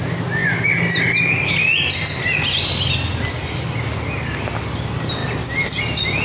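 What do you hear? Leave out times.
Many birds chirping and twittering in quick, overlapping calls.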